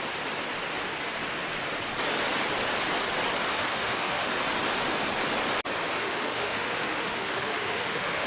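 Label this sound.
noise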